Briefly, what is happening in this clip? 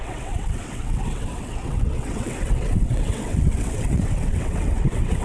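Wind buffeting the microphone in uneven gusts, with the hiss of surf behind it.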